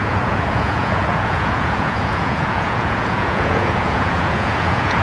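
Steady outdoor background noise: an even hiss and low rumble with no distinct events.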